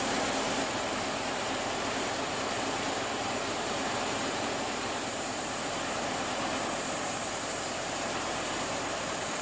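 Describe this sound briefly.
Circular sawmill machinery running: the head saw and carriage make a steady mechanical din.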